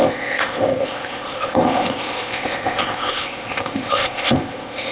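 Plastic engine cooling fan being handled and worked into place near the pulleys, rubbing and knocking lightly against parts, with a few clicks and one sharper knock about one and a half seconds in.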